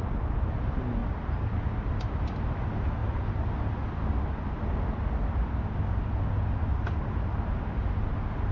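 Steady rumble of road traffic, with a few faint small clicks about one and a half seconds in and again near the end.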